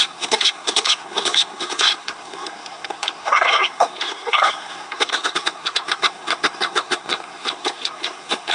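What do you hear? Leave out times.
Chef's knife slicing cabbage finely on a plastic cutting board.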